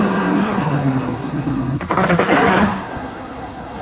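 A car passing on a road, its steady engine note fading away over the first second or so. About two seconds in comes a short, rapid rattling burst lasting under a second.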